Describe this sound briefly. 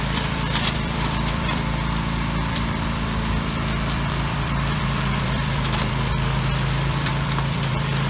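Grillo Climber 9.22 ride-on brush mower running steadily at working speed while cutting tall grass and weeds, with scattered sharp clicks and snaps of stems and debris struck by the cutter.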